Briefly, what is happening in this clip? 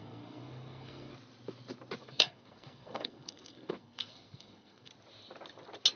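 Dishes and utensils clinking and knocking now and then.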